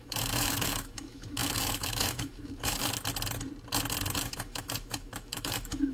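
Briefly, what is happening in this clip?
Metal number tiles of a 1939 flip clock flipping in quick succession as the clock is run forward by hand. They sound as rapid clattering clicks in about seven spurts, with short pauses between them.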